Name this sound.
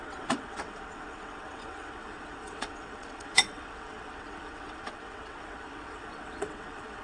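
kitchen utensils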